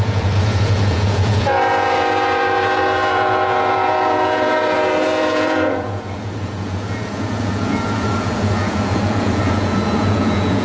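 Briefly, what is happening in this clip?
Norfolk Southern freight's lead locomotive, an EMD SD70M-2, sounding its air horn in long blasts.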